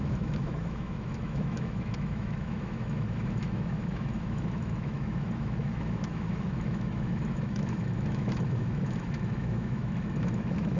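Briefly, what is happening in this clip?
1951 Lanchester LD10's four-cylinder engine running, with road noise, heard from inside the car on the move.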